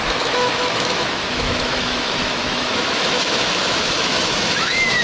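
Steady rushing hiss of surf breaking on a sandy beach, with two short sliding bird calls near the end, one rising and falling.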